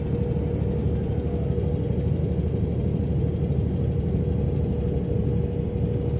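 Wind buffeting the microphone outdoors: a steady low rumble with a faint steady hum above it.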